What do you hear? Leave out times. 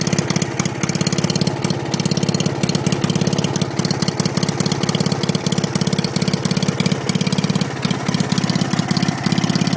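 Vintage Stuart Turner generating set's single-cylinder two-stroke engine running steadily with a rapid, even firing beat, its 50 V DC dynamo under load lighting a board of bulbs.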